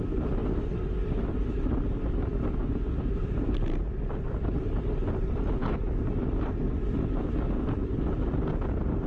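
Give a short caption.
Heavy wind buffeting the handlebar camera's microphone on a road bike riding fast into a headwind, a dense steady rumble with a few light clicks scattered through.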